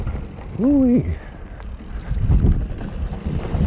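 Mountain bike rolling downhill over loose rock and gravel, with rattling and ratchet-like clicking from the bike. About a second in, a short hummed voice sound from the rider rises and falls in pitch and is the loudest thing.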